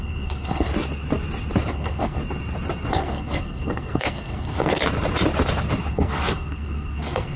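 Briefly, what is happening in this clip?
Unboxing handling sounds: packaging crinkling and tearing, with scattered taps and clicks.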